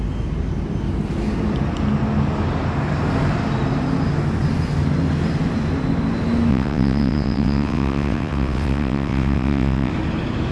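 Low rumble of passing vehicle traffic, rising in the middle and easing near the end.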